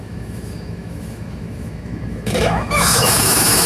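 Near quiet for the first two and a half seconds, then a sink tap is turned on and water runs steadily from it with a loud hiss.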